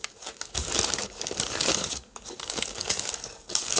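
Flamin' Hot Ruffles chip bag crinkling as it is handled close to the microphone, an irregular run of crackles that comes mostly in two spells.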